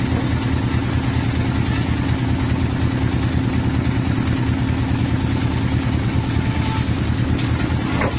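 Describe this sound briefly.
Band sawmill running idle, a steady mechanical hum with a strong low drone, the blade not yet in the log.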